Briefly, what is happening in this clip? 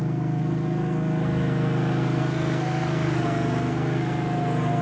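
Wacker Neuson RD12 ride-on roller's 24 hp Honda V-twin engine running steadily as the roller drives, with a thin whine above it that wavers slightly in pitch.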